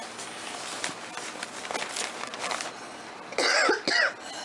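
Crumpled packing paper rustling in a cardboard box, then two short loud coughs a little past three and a half seconds in.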